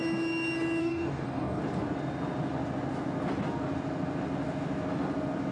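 KiHa 110 series diesel railcar running, heard inside the passenger cabin: a steady mechanical whine over the rumble of the running train, whose pitch steps down to a lower note about a second in.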